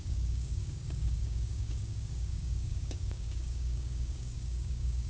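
A steady low hum with a few faint clicks of a Phillips screwdriver working the screws of an ATM card reader mount.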